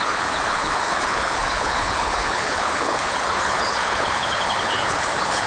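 Steady rush of water from a nearby stream and small waterfall. A few light crackles of footsteps on dry leaves and grass come through, and a bird gives a short quick trill a little past the middle.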